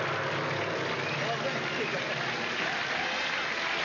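A large stage gong rings out after a hard mallet strike, a loud steady wash of sound, mixed with studio audience applause: the signal that an act has been gonged off.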